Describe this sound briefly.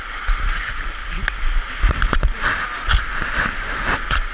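Shallow stream running over stones, a steady babbling.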